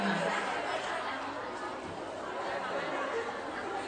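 Crowd chatter: many people talking over one another in a large hall.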